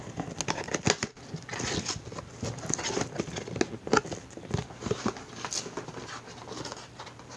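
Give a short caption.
Plastic wrap crinkling and tearing as it is pulled off a cardboard product box, with the box handled in between: irregular rustles and small clicks.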